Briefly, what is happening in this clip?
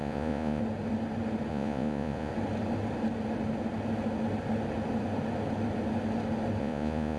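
Steady drone inside an aerial refueling tanker in flight: engines and airflow making a constant rumble with a steady hum.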